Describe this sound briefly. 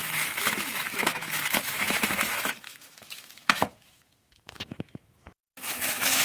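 Action figure's paper packaging crinkling and tearing as the figure is unwrapped from its cardboard box, in three spells of rustling with sharp clicks and knocks of handling between them.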